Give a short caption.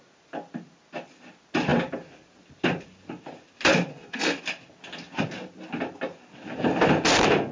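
Irregular knocks, clunks and scrapes as heavy leisure batteries are unhooked and lifted out of a wooden battery box and the box is shifted.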